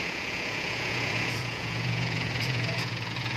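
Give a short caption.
Utility truck's engine running steadily while it drives the hydraulics of the boom truck's outrigger jacks.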